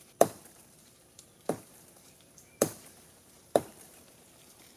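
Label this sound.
blade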